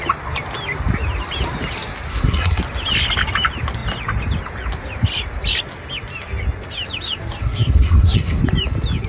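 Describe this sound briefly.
Domestic hens clucking in many short calls as they feed together, over an irregular low rumble.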